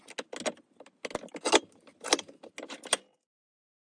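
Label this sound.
bench vise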